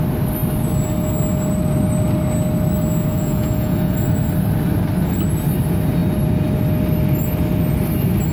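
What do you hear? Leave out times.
A Wirtgen W 200i cold milling machine runs under load, its cutting drum grinding up the asphalt and its conveyor dropping millings into a steel dump truck body.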